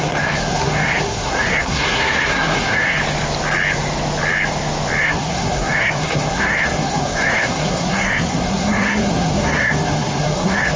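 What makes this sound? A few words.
duck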